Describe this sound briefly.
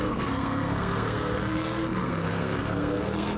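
Car engines revving up and down again and again over the steady screech of spinning tyres during burnouts and donuts.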